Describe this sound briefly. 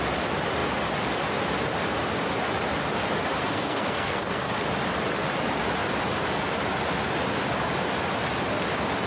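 Water pouring over a low weir and churning in the whitewater below: a steady rushing.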